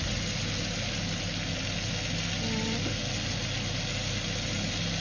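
Tomato pieces with a dried red chilli sizzling steadily as they fry in a pan, with a steady low hum underneath.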